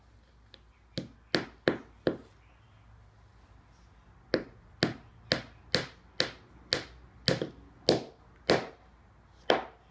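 Claw hammer knocking wooden dowels into the edge of a particleboard bookcase panel: a quick run of four blows, a pause of about two seconds, then about ten steady blows a little under two a second.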